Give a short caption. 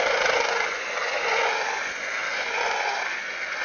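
A hand-held fire extinguisher discharging.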